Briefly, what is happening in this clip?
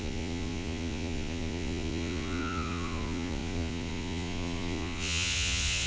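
Tokyo Metro Tozai Line subway train heard from inside the car.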